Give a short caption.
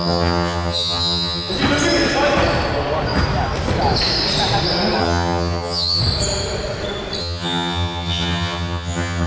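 Live indoor basketball play: a basketball bouncing on the hardwood floor, with sneakers squeaking sharply many times as players run and cut. The sound echoes in a large gym.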